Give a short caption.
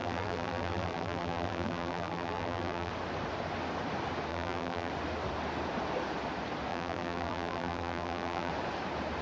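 Fast-flowing river rushing steadily over rocks and small rapids.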